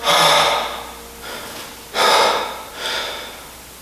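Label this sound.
breathing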